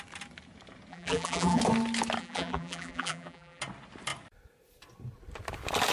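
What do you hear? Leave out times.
Brittle plastic toys cracking and snapping under a car tyre.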